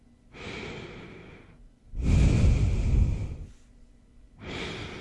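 Nasal breathing right up against an ASMR microphone: three breaths, soft, then loud with air rushing onto the mic, then soft again, with short quiet gaps between.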